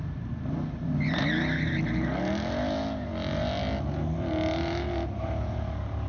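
LS-swapped 1963 Chevy Nova's 6.0-liter V8 driven hard, its note rising and falling repeatedly as the driver gets on and off the throttle. Tires squeal in the turns from about a second in.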